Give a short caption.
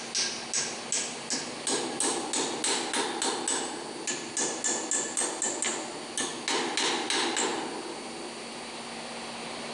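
Hammer tapping the tab of a locking disc, bending it up flat against a large hex lock nut to secure the nut.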